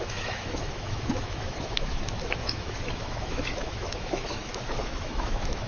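Underwater hydrophone background noise: a steady hiss over a low rumble, with a few scattered faint clicks and no clear orca calls.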